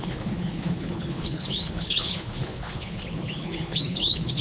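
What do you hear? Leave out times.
Small woodland songbirds calling.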